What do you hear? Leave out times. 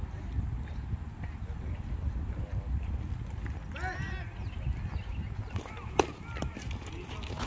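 Youth baseball game ambience: scattered voices of players and spectators over a steady low rumble.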